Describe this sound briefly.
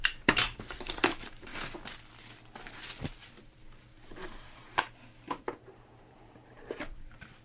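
Cardboard trading-card box being opened by hand: a run of short rustles, scrapes and tearing as the seal is broken and the inner box slides out of its sleeve.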